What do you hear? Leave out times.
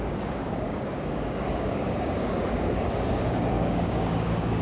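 City street traffic: a steady wash of passing cars.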